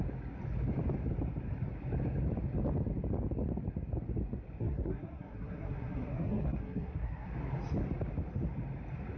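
Steady road noise inside a car driving at highway speed on pavement: low tyre rumble and engine hum, with some wind buffeting.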